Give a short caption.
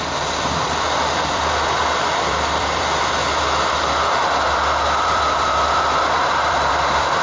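BAKU 858A hot-air rework station blowing hot air at high airflow.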